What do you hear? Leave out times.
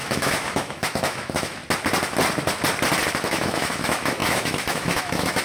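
A long string of firecrackers laid along the ground going off in a dense, rapid, unbroken chain of sharp bangs.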